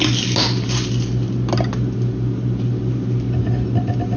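A few light clicks and taps as kitchen items are handled, with one sharper knock about half a second in, over a steady low hum.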